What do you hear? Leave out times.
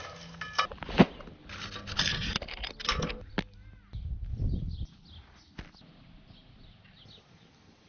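Football goal net being hung on the metal goal frame.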